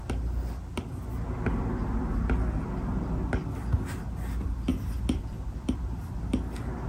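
Apple Pencil tip tapping and writing on an iPad's glass screen: faint, irregular sharp taps, about one or two a second, with light scratching between them.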